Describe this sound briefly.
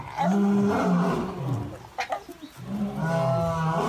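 A young lion cub, about three and a half months old, calling again and again.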